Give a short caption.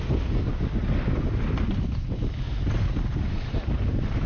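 Wind buffeting the microphone of a mountain bike descending a trail at speed, over a steady low rumble from the ride.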